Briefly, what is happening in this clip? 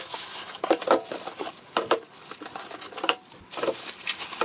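Cardboard box being opened and its contents pulled out: cardboard flaps scraping and rustling, and plastic bags crinkling.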